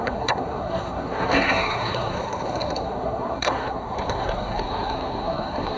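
Steady low hiss of wind and water, with light clicks of a fishing rod and spinning reel being handled during a cast: a short rustling swish about a second in and a single sharp click a little past the middle.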